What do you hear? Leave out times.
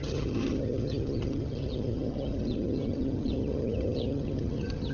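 Birds chirping over a steady low rumble.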